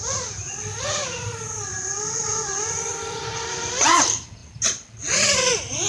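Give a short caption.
Micro quadcopter with 1806 2300kv brushless motors and 4045 two-blade props, on a 4S battery, flying: its motor-and-prop whine rises and falls in pitch with the throttle.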